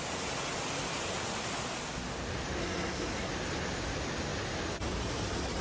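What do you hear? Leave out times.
Rushing white water of a waterfall and a cascading mountain stream.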